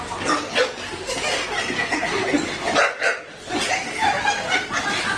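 Bull terrier barking, with people chattering and laughing in the background.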